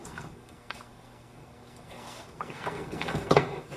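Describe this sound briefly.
Handling noise of a wiring harness being worked on a wooden workbench: irregular rustling of wires with frequent sharp clicks and knocks as wires, connectors and the glue bottle are moved and set down.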